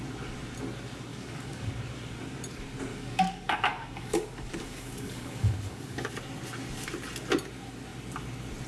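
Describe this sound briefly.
Drink being mixed in a glass over ice: liquid poured onto ice, with scattered clinks of glass and bottles set on the countertop.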